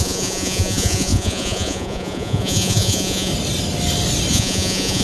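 Automatic car wash heard from inside a pickup's cab: water spray hissing against the glass and body over a steady low rumble of the wash machinery. The hiss drops away about one and a half seconds in and returns about a second later.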